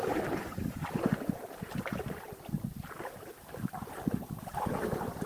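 Shallow river water sloshing and splashing around a person's legs as they wade out from the shore, with wind buffeting the microphone.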